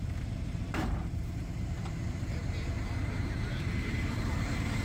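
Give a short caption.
A vehicle engine idling steadily.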